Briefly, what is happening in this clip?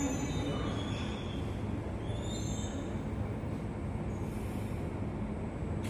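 Delhi Metro train moving slowly along an underground platform.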